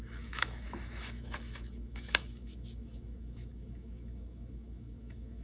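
Pages of a paper manual being turned by hand: a soft rustle with a few light clicks about a half to two and a half seconds in, over a steady low hum.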